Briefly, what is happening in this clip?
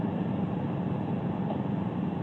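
Steady low hum of background noise, even throughout with no distinct events.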